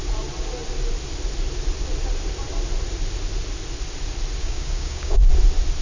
Turmantas, Lithuania, WWI fortification
WWI German fortification. Almost destroyed by time and people. I placed small microphones in dome ventilation hole...just atmosphere from inside.